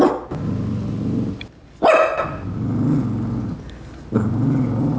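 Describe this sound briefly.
Shih Tzu growling at a toy.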